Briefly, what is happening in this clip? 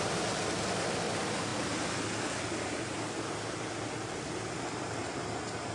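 Truck-mounted HHO torch burning with a loud steady hissing roar, the oxyhydrogen gas from the truck's dry cell rushing through the tip, with a faint low engine hum underneath.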